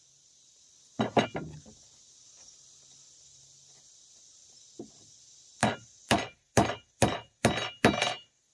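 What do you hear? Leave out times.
Hammer driving 6d two-inch nails into a wooden ridge gusset on a roof truss.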